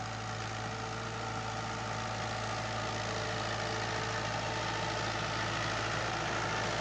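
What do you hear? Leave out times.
Fiat 640 tractor's diesel engine running steadily while pulling a disc harrow through a field.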